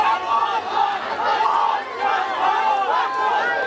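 Concert crowd cheering and shouting, many voices overlapping at a steady, loud level.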